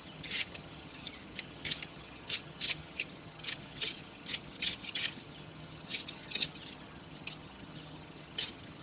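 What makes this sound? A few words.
machete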